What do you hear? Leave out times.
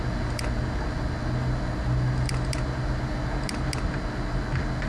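Computer mouse buttons clicking, about ten short sharp clicks with two quick double-clicks, over a steady background hum and hiss.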